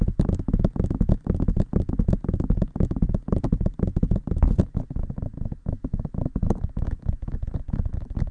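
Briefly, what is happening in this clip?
Fingertips tapping fast on the silicone ears of a binaural microphone: a dense, unbroken patter of dull, low thuds.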